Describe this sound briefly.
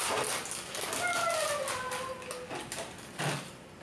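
Plastic wrapping of a packet of roasted seaweed sheets crinkling and crackling as it is opened and the sheets are pulled out.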